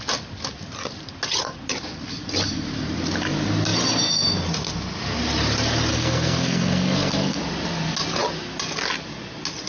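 A spoon scraping and clinking against the side of a metal pot as enoki mushroom larb is tossed, in irregular clicks. A low rumble swells and fades through the middle.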